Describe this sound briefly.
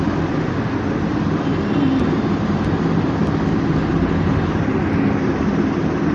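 Steady rushing background noise with a faint low hum, even in level throughout.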